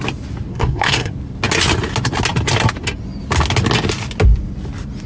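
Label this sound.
screws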